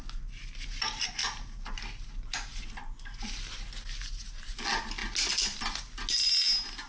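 Slip-joint pliers working the threaded end of a steel drain-machine cable, metal clicking and scraping in short irregular bursts, with a longer rasp about six seconds in.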